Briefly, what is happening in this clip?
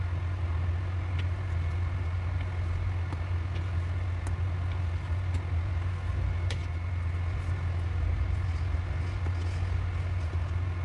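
A steady low mechanical drone, engine-like.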